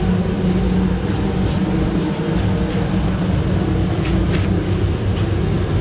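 Steady low droning hum of a running machine, unchanging throughout, with a few faint clicks about four to five seconds in.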